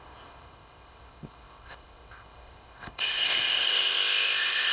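Cordless circular saw starts about three seconds in and runs with a loud, steady, high whine as it cuts an angle across a wooden board. Before it, a few light taps.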